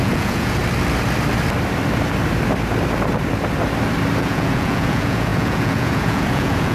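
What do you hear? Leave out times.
Steady aircraft engine drone with wind rushing over the microphone.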